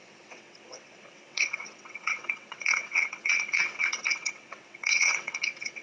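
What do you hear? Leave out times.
Fingers pushing a piece of bread down into a glass mug of strawberry milk.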